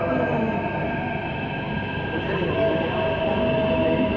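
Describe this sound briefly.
Delhi Metro train running, heard from inside the car: a steady whine of several held tones from the traction drive over the continuous rumble of the wheels on the track.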